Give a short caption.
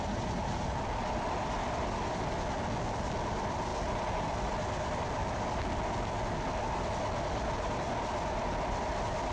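Sundarban Express passenger train running at speed along an elevated viaduct, heard from an open coach doorway: a loud, steady rush of wheel and rail noise with no let-up.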